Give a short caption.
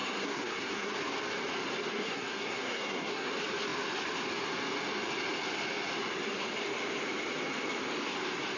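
Handheld hair dryer running steadily, a continuous rush of air with a faint high motor whine, drying wet hair.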